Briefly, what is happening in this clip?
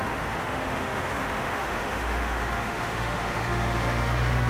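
Cars passing on a road.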